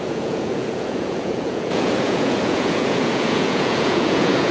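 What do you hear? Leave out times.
Ocean surf washing and foaming over shoreline rocks close below, a steady rush of water.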